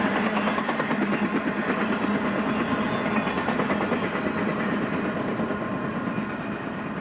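BNSF intermodal freight cars rolling past on the rails, a steady rumble and rapid wheel clatter. It fades over the last couple of seconds as the final car goes by and the train pulls away.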